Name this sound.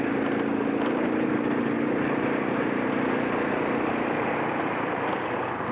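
motorbike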